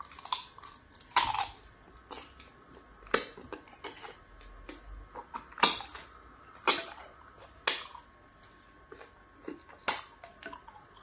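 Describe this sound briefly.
Close-miked eating sounds: wet smacking, sucking and chewing as meat dipped in slimy okra stew is eaten off the bone by hand.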